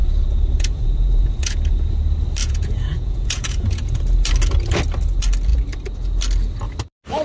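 Low rumble inside a car's cabin as it pulls slowly into a parking space, with irregular sharp clicks scattered through it. The sound cuts off suddenly for a moment near the end.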